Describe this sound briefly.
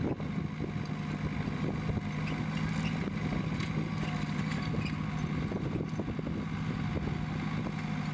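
Vineyard tractor's diesel engine running steadily under load while its belly-mounted under-vine plough (décavaillonneuse) cuts through stony soil, with scattered clicks and scraping from the blade.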